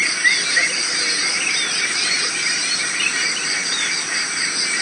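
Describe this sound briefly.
Morning chorus of many small birds chirping over a steady, high, pulsing insect trill.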